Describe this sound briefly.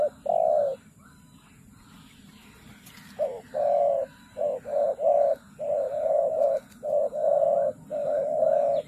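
Doves cooing in quick runs of short coos.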